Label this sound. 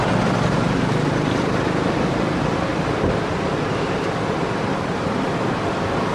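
monkey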